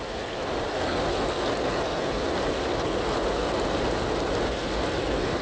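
Steady rushing noise of heavy rain and floodwater flowing fast down a street.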